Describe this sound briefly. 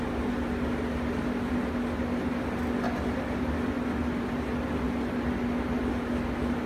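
Golden Laser FlyCut fabric laser cutter running while it cuts printed swimsuit fabric: a steady fan-like whirring hum with one constant low tone.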